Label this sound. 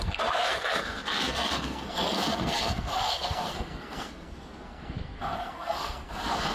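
footsteps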